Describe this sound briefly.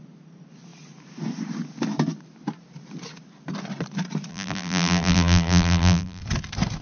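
Handling noise around a portable butane camping stove as it is lit.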